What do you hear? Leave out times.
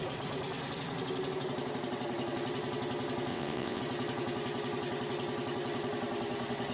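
45 PS Lanz Bulldog tractor's single-cylinder, two-stroke hot-bulb engine running at a slow idle, with its characteristic even pop-pop firing beat.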